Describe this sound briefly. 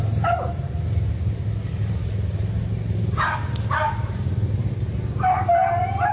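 Hunting dogs, beagles among them, baying and yelping. There are short calls a few at a time.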